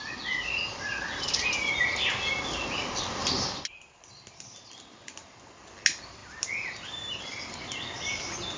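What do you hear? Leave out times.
Small birds chirping and twittering throughout, with dry twigs and brushwood rustling, crackling and snapping as they are handled and stacked for a fire.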